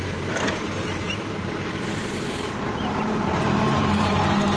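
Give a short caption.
Road traffic.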